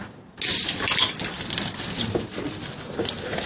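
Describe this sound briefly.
Hand pruning shears clipping thorny twigs inside a citrus tree, with leaves and branches rustling against each other.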